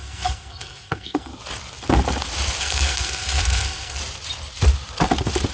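Hands digging by hand through loose garden soil and weeds to turn up potatoes. Rustling and scraping, broken by a few sharp knocks, the loudest about two seconds in and two more near the end.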